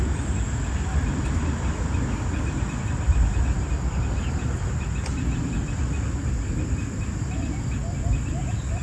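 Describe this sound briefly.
Crickets and other insects calling together: a steady high drone with repeated chirping trills, over a constant low background rumble.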